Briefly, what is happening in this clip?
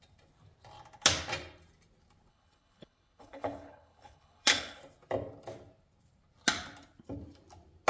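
Wire cutters snipping through an electric motor's insulated lead wires.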